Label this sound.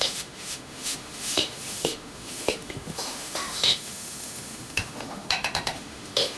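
wok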